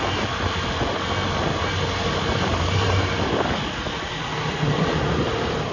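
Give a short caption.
Vehicle engine and road traffic noise from a moving ride.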